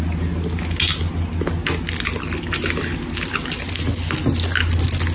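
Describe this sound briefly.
A person chewing a mouthful of food close to the microphone, with scattered short wet mouth clicks over a steady low hum.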